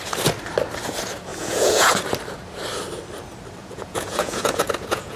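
Folding knife cutting through packing tape on a cardboard box: faint scraping and rasping strokes with a few light clicks.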